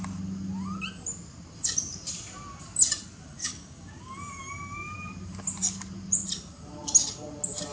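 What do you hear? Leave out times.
Young long-tailed macaques calling.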